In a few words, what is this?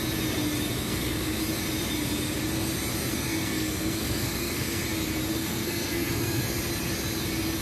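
engine room machinery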